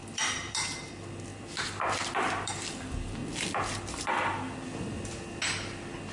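Metal spoon clinking and scraping against a glass mixing bowl while boiled potato and chopped onion are mashed together: irregular sharp clinks, several in quick succession at times, thinning out toward the end.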